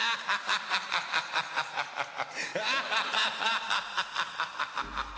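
A voice cackling in a fast, even run of short laughs, about five a second. A low steady drone comes in near the end.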